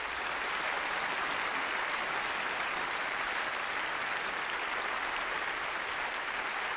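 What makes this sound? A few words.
applause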